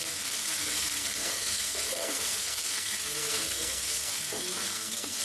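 Chopped okra, grated coconut and spices sizzling steadily as they fry in a black kadai, with a steel spoon stirring and turning them in the pan. The sizzle drops sharply in level near the end.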